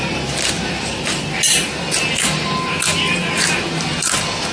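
A metal spoon clinking against a glazed ceramic plate while the salad is stirred, about eight sharp clinks at uneven intervals.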